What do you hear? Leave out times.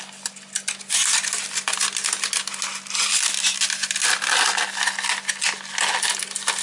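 Thin plastic blister packaging being handled and opened.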